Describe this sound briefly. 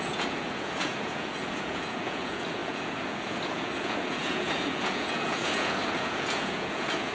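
Diesel locomotives moving a hopper car.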